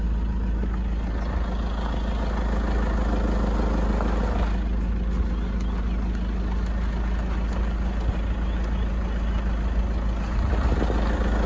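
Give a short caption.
Safari game-drive vehicle's engine idling and running slowly, a steady low hum.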